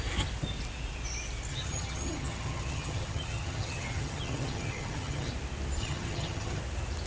Soundscapes > Nature
Light Rain - June 2025
Recorded with an iPhone XR. Birds were loud as hell this time around.